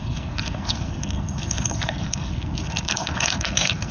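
Fluffy, stretchy slime being stretched, folded and squished by hand, giving off scattered small clicks and pops. The clicks come thicker and louder in the last second or so.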